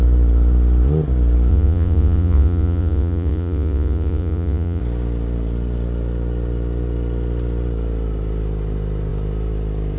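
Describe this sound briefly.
Kawasaki Ninja ZX25R's inline four-cylinder engine, through an aftermarket Akrapovic exhaust, running at steady revs under way.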